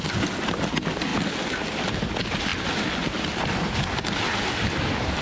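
Mountain bike riding fast down a bike-park trail: wind rushing over the microphone, tyre rumble on dirt, and a steady run of clicks and rattles from the bike.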